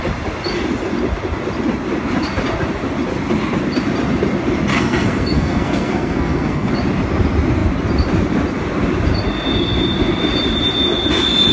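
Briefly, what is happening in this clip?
CN double-stack container freight train rolling past, a steady rumble of wheels on rail with regular light clicks.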